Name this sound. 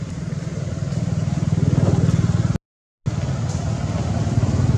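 vehicle engine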